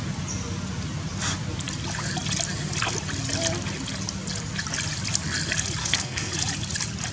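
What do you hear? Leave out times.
Water trickling and splashing into a plastic basin as a baby monkey is washed by hand, over a steady low hum.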